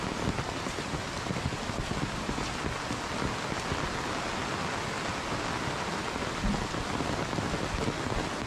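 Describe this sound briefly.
Heavy monsoon rain falling steadily, pattering densely on the umbrella overhead and on the wet ground.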